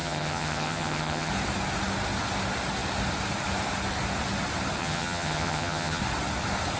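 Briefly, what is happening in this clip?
Steady rush of fountain water jets spraying and splashing into a pool, mixed with road traffic.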